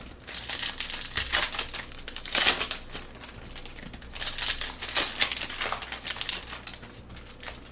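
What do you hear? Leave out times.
Foil wrappers of Panini Optic basketball card packs being torn open and crinkled by gloved hands.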